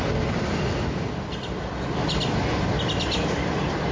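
Bird chirping: short high chirps in quick clusters of two to four, starting about one and a half seconds in, over a steady low rumble.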